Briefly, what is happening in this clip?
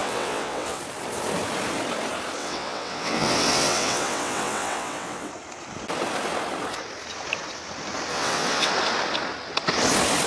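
Sea waves washing and breaking.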